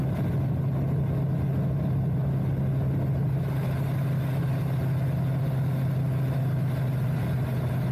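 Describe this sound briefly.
Kawasaki GTR 1400's inline-four engine running steadily at highway cruising speed, with wind and road noise.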